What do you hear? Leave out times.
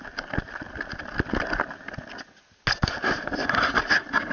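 Scraping, rubbing and knocking from a camera worn on a Springer Spaniel puppy's collar as she moves about and noses in the snow, broken by a few short quiet pauses when she stops.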